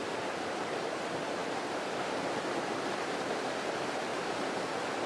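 Mountain stream rushing over granite rocks and small cascades: a steady, even rush of water.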